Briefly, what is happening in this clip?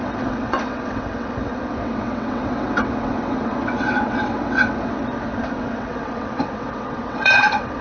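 Metal spoon and spatula clinking and scraping against a frying pan of hot oil: irregular short clinks over a steady low hum.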